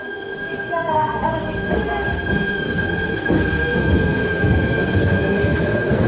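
Shinano Railway SR1-series electric multiple unit pulling out of the station and passing close by, its traction motors giving a steady high whine with a lower tone that slowly rises in pitch as it gathers speed, over growing wheel-on-rail noise.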